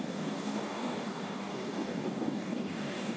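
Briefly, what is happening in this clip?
Busy highway traffic: trucks, cars and motorcycles passing with a steady rush of engine and road noise.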